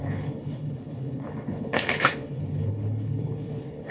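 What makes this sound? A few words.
cat toy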